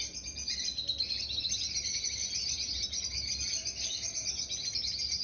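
A flock of lovebirds chattering: many high chirps overlapping without a break.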